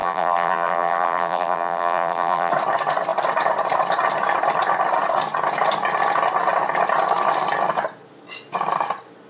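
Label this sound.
water pipe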